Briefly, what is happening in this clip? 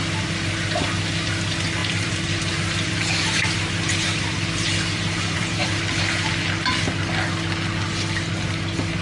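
Sliced capsicum and carrots frying and sizzling in a pan on a gas stove, stirred.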